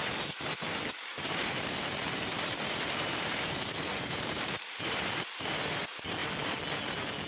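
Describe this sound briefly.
Angle grinder grinding down a steel weld bead: a loud, harsh grinding noise of the disc against the metal, with several brief dips along the way.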